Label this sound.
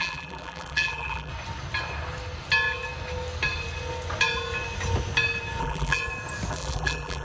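locomotive bell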